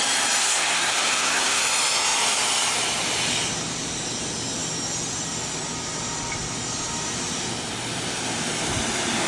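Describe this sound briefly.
Steam locomotive, a Durango & Silverton K-36 2-8-2, venting steam with a loud hiss.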